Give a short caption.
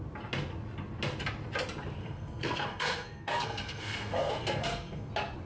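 Non-stick frying pans and their lids clanking against a metal wire pan-organizer rack as they are set into its slots: a string of irregular clanks, some briefly ringing.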